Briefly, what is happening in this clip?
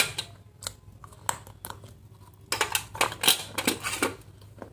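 Close-miked biting and chewing of soft, water-soaked chunks: short crunches and crackles come in irregular clusters, with quieter chewing in between.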